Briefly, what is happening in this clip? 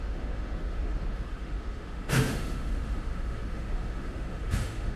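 City street traffic at night: a steady low rumble of engines and tyres.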